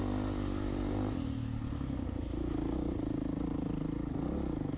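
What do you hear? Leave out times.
Honda CRF250X four-stroke single-cylinder dirt bike engine running under throttle on a trail ride.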